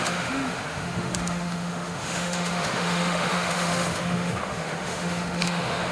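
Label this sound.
surf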